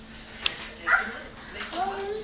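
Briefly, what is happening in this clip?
A toddler's short vocal sounds.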